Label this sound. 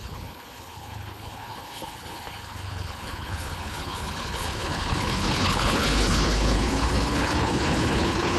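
bus horn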